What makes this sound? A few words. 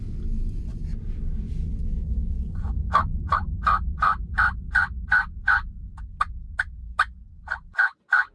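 turkey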